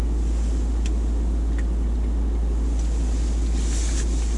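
Steady low rumble inside a van's cabin, with a few faint clicks and a soft thump right at the end.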